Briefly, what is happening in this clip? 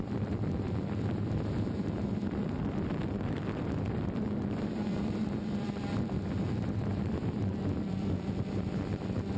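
DJI Phantom 2 quadcopter's motors and propellers running steadily as it hovers low, heard as a loud, even hum from the camera mounted on it, with rotor wash buffeting the microphone.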